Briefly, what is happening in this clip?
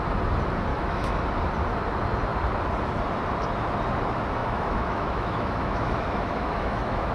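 Steady outdoor background noise: a constant low rumble with a faint steady hum and a few faint, short high chirps.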